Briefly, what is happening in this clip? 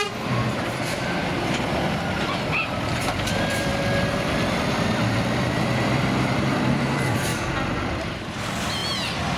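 Heavy diesel truck tractor units pulling out one after another, engines running under load, with short blasts of multi-tone air horns.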